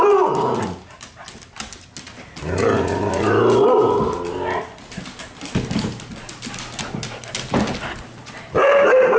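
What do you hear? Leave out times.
Dogs in rough play, growling and barking in three drawn-out bouts.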